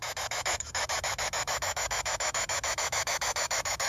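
P-SB7 spirit box radio sweeping the FM band, giving out static chopped into short, even bursts many times a second as it hops from station to station.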